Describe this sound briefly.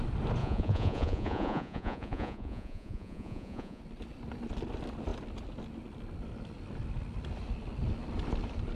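Wind rushing over the camera microphone as a mountain bike descends a trail, with tyre noise and knocks and rattles of the bike over bumps.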